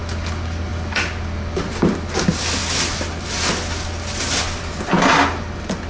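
Plastic wrapping and cardboard rustling as hands dig through a packed cardboard box, with a few sharp knocks, the loudest about one and a half seconds in, over a steady low hum.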